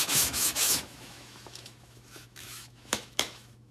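Hand block sanding with 180-grit paper on a sanding block across a car's curved steel body panel over cured filler and guide coat, in quick back-and-forth strokes about three a second that stop about a second in. Then a faint low hum and two sharp clicks close together near the end.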